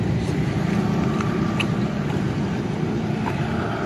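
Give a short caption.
Road traffic going by: motorcycles and cars passing one after another, their engine hum swelling and fading.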